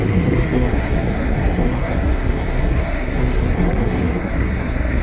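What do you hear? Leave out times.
Road-marking truck's engine and machinery running steadily as the truck moves along the road, with wind rumbling on the microphone.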